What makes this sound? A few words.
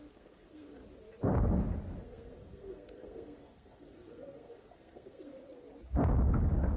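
explosion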